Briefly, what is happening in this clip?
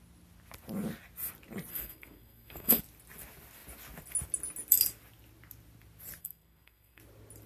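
Two small dogs play-wrestling on a bed.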